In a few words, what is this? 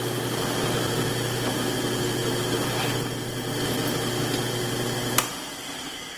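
drill press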